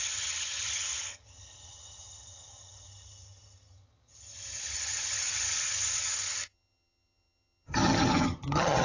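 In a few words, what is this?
budgerigar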